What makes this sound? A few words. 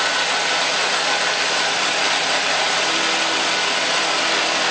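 blender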